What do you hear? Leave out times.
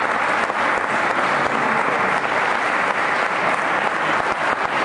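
Audience and presenters applauding steadily.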